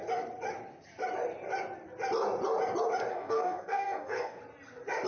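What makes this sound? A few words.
dog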